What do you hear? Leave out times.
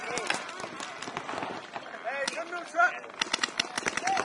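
Paintball markers firing in rapid volleys, several long runs of fast shots one after another, with players' voices and shouts between the bursts.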